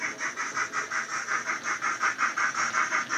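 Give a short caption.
Digital (DCC) steam sound from a model Sonic Models A5 tank locomotive, a LokSound 5 decoder with the Wheeltappers sound file playing through a small tablet speaker.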